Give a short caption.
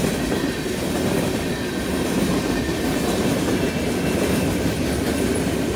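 Freight train cars rolling past on the rails: a steady rumble and clatter of steel wheels on track, with a faint high-pitched squeal of wheels.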